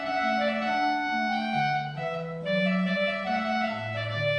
St Lawrence's newly renovated church organ. David Jones plays Jeremiah Clark's Trumpet Voluntary. The organ was built by Wilkinson’s of Kendal in the 19th century and is one of a very few remaining of its type. Pearl MS-8, SD MixPre 10t
North West England, England, United Kingdom